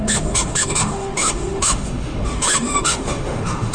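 A squeaky dog toy being squeezed over and over, giving about a dozen short squeaks in uneven bursts. Each squeak rises and falls in pitch.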